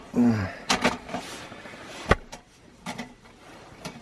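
Clicks and knocks from handling a Campingaz Camp'Bistro DLX portable gas stove, its control knob turned and its gas cartridge compartment opened, because the gas is running low; the sharpest click comes a little after two seconds in. A short low mumble is heard about half a second in.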